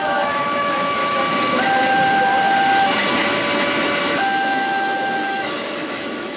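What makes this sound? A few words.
train horn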